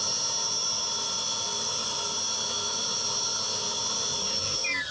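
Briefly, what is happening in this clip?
Mini CNC vertical mill cutting 6061 aluminium: a steady high whine with hiss from the spindle and cutter.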